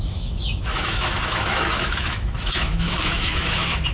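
Rustling and handling noises from plants and material being handled by hand, with one sharp click about two-thirds of the way through.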